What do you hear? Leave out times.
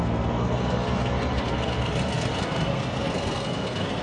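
Lightning Run, a Chance Rides steel roller coaster, with its train climbing the lift hill: a steady mechanical rumble and rattle over a constant wash of outdoor noise.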